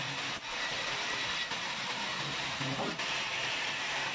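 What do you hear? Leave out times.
Large sawmill band saw ripping a wide wooden plank fed by hand: a steady, high-pitched cutting rasp.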